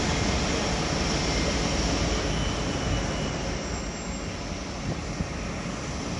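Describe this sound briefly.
Steady jet aircraft noise on an airport apron: an even rushing drone over a low rumble.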